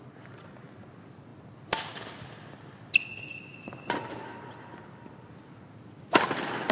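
Badminton racket strings striking shuttlecocks: about five sharp cracks spread over several seconds, each ringing out with a hall echo. After the second hit there is a short high squeak.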